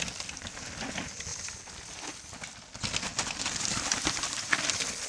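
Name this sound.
mountain bike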